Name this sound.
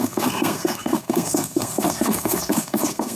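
knocking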